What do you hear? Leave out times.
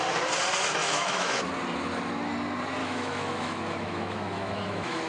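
Banger race car engines revving and running, several at once, with tyre noise.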